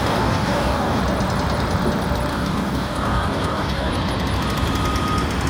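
Heavy construction machinery running steadily at a distance, a low, even engine noise. From the middle on, a faint beep sounds three times, each lasting well under a second.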